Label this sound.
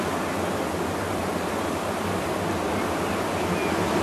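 surf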